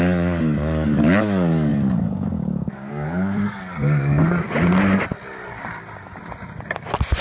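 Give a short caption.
Dirt bike engines.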